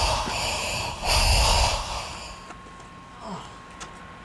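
Heavy panting breaths close to the microphone: two loud, hoarse rushes of air, the second shorter. From about two and a half seconds in it is much quieter, with a faint steady whine and a few light clicks.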